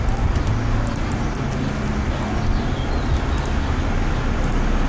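A handful of sharp computer mouse and keyboard clicks, spread irregularly over several seconds, over a steady low background hum.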